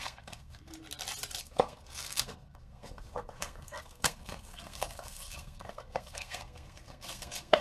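Foil trading-card packs and a cardboard card box being handled: crinkling foil wrappers and paper rustles, with scattered small clicks and taps, the sharpest about one and a half, four and seven and a half seconds in.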